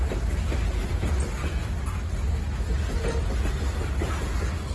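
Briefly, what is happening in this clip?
Freight train's covered hopper cars rolling past: a steady low rumble of steel wheels on the rails with scattered irregular clicks.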